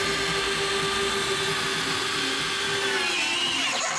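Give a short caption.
Motor-driven retractable landing gear of a large radio-control Corsair model whining steadily as the main gear rotates and folds into the wing.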